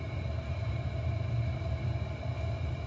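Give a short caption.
Steady low rumble of a glass furnace's burners and blowers.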